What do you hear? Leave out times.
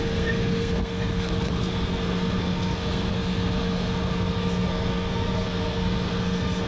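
Steady cabin noise inside an Embraer 195 on the ground: its GE CF34 turbofans at idle and the cabin air system make a constant hum with a few fixed tones.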